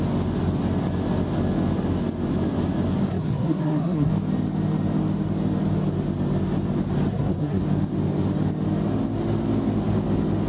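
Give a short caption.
Airboat's engine and air propeller running steadily under way.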